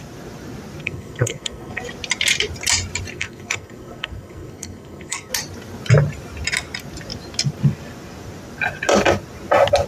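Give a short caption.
Small clicks, taps and light rattles of the parts of a model steam locomotive being handled and fitted together by hand. The clicks come irregularly, in a few busier clusters.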